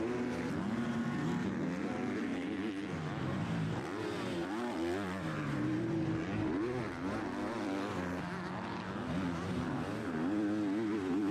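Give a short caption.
Several MX2 motocross bikes racing, their engines revving up and down and overlapping at different pitches.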